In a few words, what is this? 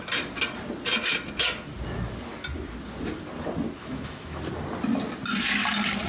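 pouring milk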